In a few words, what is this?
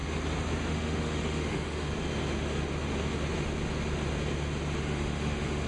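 diesel truck engine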